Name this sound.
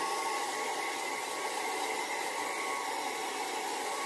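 hair dryer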